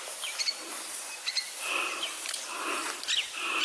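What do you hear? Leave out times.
Young meerkats calling softly.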